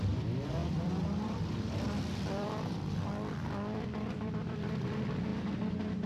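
Several enduro race cars' engines revving hard on a dirt track. Their pitch climbs again and again in the first half, then settles into a steady drone.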